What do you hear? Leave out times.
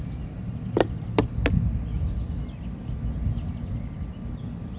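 Wind buffeting the phone's microphone in a steady low rumble.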